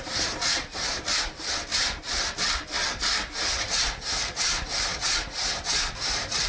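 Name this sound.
handsaw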